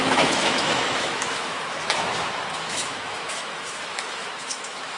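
Rustling and scraping as a cat is pulled off a tree trunk and held against a man's shirt, with a few sharp clicks and taps. The rustling is loudest at first and fades away.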